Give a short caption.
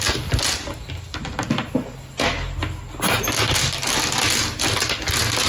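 Domino tiles being shuffled by hand on a table: a dense, irregular clatter of tiles clicking against one another.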